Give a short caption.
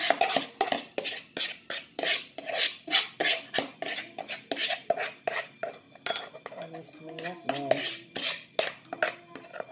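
A metal spoon scraping and tapping against a plastic mixing bowl and a metal baking tin as cassava cake batter is scraped out and spread in the pan.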